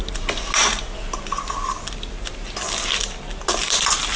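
Cooked rice being mixed by hand in a stainless steel bowl: soft squishing and rustling of the rice, with light clicks of fingers against the steel, the sharpest a little under a second in.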